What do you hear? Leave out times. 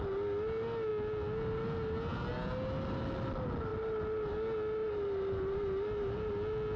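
Non-wing micro sprint car's engine at racing speed around a dirt oval.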